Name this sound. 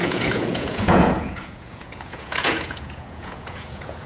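sliding door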